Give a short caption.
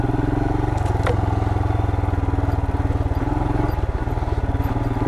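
Royal Enfield Himalayan's 411 cc single-cylinder engine running steadily as the bike is ridden along a rough dirt trail.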